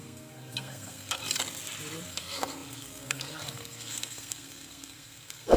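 Freshwater crabs sizzling in a bubbling soy-and-chili sauce in a wok as it cooks down, while a metal spatula stirs and scrapes against the wok a few times. A loud thump about five and a half seconds in.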